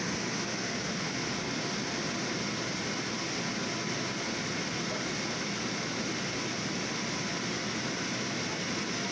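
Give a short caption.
Steady rushing of an electric blower fan running continuously to keep an inflatable slide inflated, with a faint steady hum in it.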